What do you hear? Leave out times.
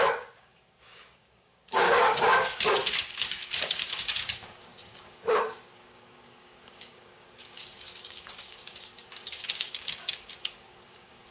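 Basset hounds barking in play.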